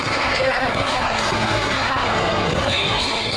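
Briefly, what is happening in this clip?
Pickup basketball game on a hardwood gym floor: a ball dribbled in repeated thumps, sneakers giving short high squeaks, and players' indistinct voices calling out across the hall.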